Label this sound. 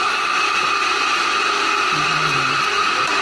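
pouring water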